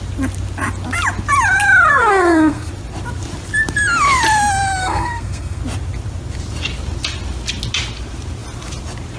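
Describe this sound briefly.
Three-week-old Samoyed puppies whimpering and squealing: short high cries that fall in pitch, coming in scattered clusters.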